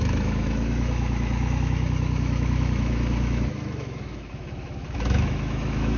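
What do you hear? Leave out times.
New Holland 3630 tractor's three-cylinder diesel engine running under the driver's seat.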